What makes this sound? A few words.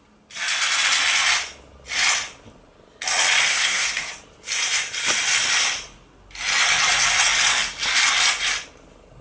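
toy motor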